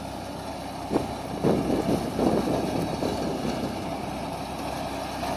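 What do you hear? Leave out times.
Farm tractor's diesel engine running steadily as it drives a PTO-powered reaper-binder cutting wheat, growing louder as the tractor draws near.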